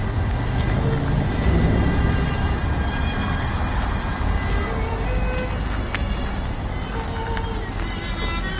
Voorhout, Centrum, Nederland - The Hague Sculpture 2012
The Hague Sculpture 2012 Lange Voorhout. Part of the 'Rainbow Nation' exhibition.
Some technical glitch forced me to do an unfortunate edit somewhere in the middle. But I like the atmosphere so much that I submit it anyway.
22 July 2012, 13:01